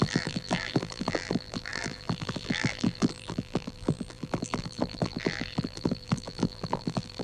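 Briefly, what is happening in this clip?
Horses' hooves clattering over stony ground in quick, dense runs.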